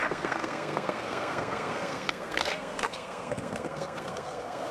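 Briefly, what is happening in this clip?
Skateboard wheels rolling on concrete, a continuous rough rumble, with sharp clacks of the board hitting the ground several times.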